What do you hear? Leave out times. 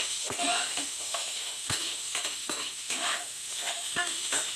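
Dried queenfish (daing na talang-talang) frying in a hot wok.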